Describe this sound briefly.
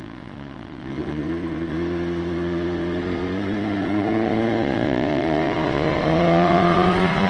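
BMW S1000RR's inline-four engine under way. It cruises steadily, the revs sink as it eases off.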